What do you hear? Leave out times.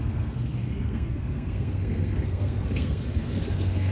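Double-stack intermodal freight train's well cars rolling past close by: a steady low rumble of wheels on rail.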